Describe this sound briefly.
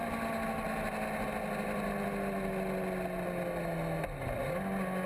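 Kawasaki Ninja ZX-14 inline-four sportbike engine under track riding, its pitch rising and falling smoothly as the rider accelerates and rolls off through the corners.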